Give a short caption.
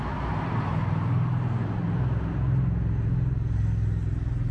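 Road traffic on a city street: the low rumble of car and van engines and tyres.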